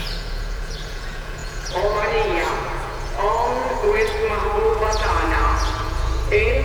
Triq San Girgor, Żejtun, Malta - prayer and procession in the streets
sound of prayer during a procession, amplified by many permanent speakers in the strests.
(SD702, DPA4060)
7 April 2017, 18:10